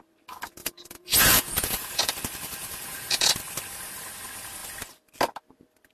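Kitchen utensils and containers being handled at a countertop: a few light clicks, then about four seconds of rustling hiss that starts with a loud scrape and swells again midway.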